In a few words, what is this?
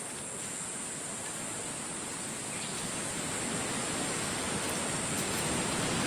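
noise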